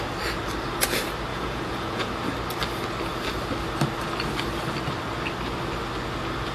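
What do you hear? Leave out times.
Eating sounds: chopsticks tapping a ceramic rice bowl and plate, with chewing, as scattered small clicks. A steady low hum lies under them.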